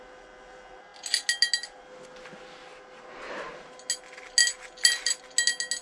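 A small bell clipped to an ice-fishing rod's tip jingling in about six short bursts of quick metallic rings as the rod is handled.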